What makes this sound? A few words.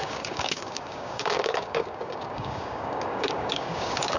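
shotgun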